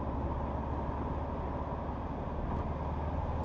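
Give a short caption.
A Subaru driving, heard from just outside its tailgate: a steady low engine and exhaust note that shifts as the speed changes, under a constant tyre and road noise over rough pavement.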